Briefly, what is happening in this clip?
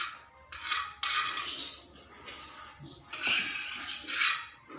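A metal spoon scraping freshly ground spice paste off a stone grinding base and its round hand grinding stone.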